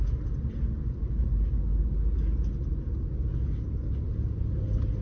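Steady low rumble of a car heard from inside its cabin, with no sharp events.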